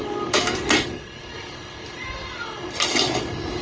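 Handling noise: two short sharp clicks about half a second apart early on, then a brief rustle about three seconds in.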